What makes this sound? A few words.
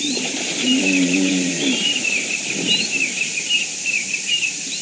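birds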